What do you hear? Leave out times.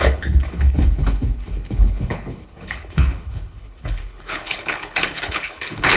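Thumps from bare footsteps and rubbing and knocking from handling the phone while walking indoors.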